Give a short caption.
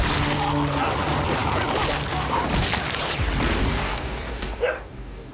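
Heavy splashing and thrashing water as an alligator drags a man under.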